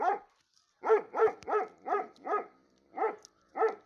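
Dog barking in quick runs of about three barks a second, with a short pause just under a second in and again about three seconds in.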